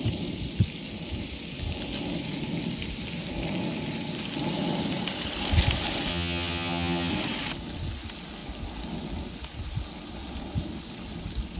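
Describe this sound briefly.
Rain falling steadily on brush and wet leaves, an even patter with a few louder taps and knocks.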